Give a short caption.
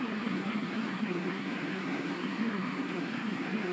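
Steady, even rushing of river water, with no distinct sounds standing out.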